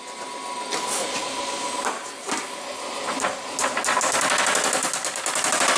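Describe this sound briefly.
Yoder LK90 power hammer running with thumbnail shrinking dies, a rapid stream of blows on a sheet-metal panel being shrunk.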